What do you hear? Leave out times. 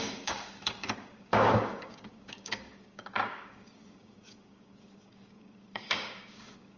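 Hammer tapping a steel pin punch to drive the old pins out of the corn knife's cracked wooden handle. The sharp metal-on-metal strikes come singly and in short clusters, with pauses between them.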